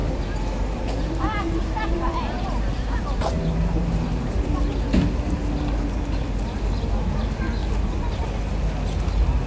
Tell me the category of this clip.
Soundscapes > Urban